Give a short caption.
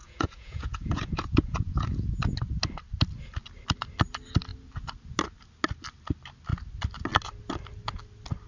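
A hand pestle pounding cooked lamb, potatoes and beans in a metal pot, a quick, uneven run of repeated thuds as the abgoosht solids are mashed into a paste (goosht koobideh).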